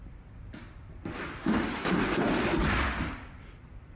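Plastic laundry basket pushed off the top step by a cat and tumbling down a wooden staircase: a short scrape, then a run of clattering knocks over about two seconds, the heaviest thump near the end.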